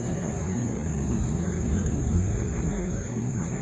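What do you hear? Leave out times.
Steady high-pitched drone of a chorus of outdoor insects, with a steady low hum beneath it and a few short ticks scattered through.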